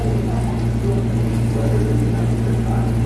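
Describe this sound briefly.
Balls of yeasted batter frying in a small pan of hot oil: a steady bubbling sizzle as more batter is squeezed in, over a steady low hum.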